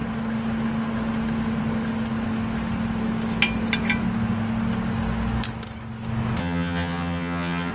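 A few light metallic clinks and a brief ring around the middle as a steel brake line bracket is handled on a car's front steering knuckle, over a steady low hum.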